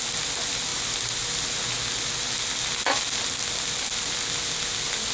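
Sundae bokkeum (Korean blood sausage stir-fried with cabbage) sizzling steadily in a tabletop grill pan, with a single sharp click about two and a half seconds in.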